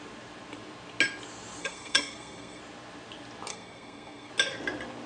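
Metal spoon clinking against a glass bowl while scooping rice porridge: a few sharp, separate clinks, with the loudest one near the end.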